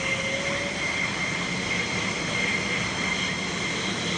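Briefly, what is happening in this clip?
F-16 Fighting Falcon jets taxiing, their single turbofan engines running at taxi power: a loud, steady jet whine over a low hum.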